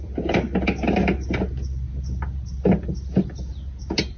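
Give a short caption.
Rattling and clicking of a lawn mower's parts as it is handled, in several short bursts.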